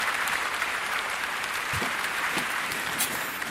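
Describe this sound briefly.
Audience applauding.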